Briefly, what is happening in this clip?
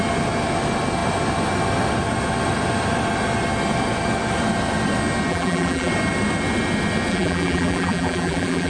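Helicopter turbine engine and rotor noise heard from aboard the helicopter: a steady, loud drone with several high, steady whining tones over it.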